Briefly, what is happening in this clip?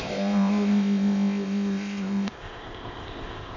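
SUV engine revving up and holding high revs as the vehicle, stuck in mud, tries to drive out.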